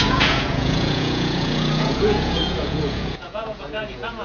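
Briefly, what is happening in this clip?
Busy street-market ambience: a motorcycle engine running and passing close by, over the chatter of many voices.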